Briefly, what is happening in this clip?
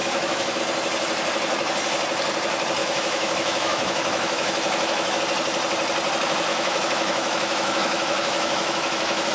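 Concrete mixer's engine running steadily at a constant pitch.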